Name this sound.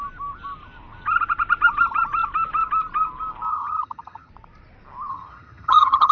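zebra dove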